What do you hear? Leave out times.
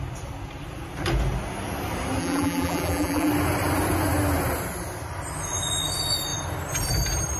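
Autocar WXLL garbage truck with a McNeilus body and Curotto-Can arm, its diesel engine revving to drive the hydraulics with a steady whine as the arm lifts a cart.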